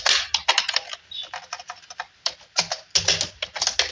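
Computer keyboard typing: quick, irregular keystrokes with a brief lull in the middle.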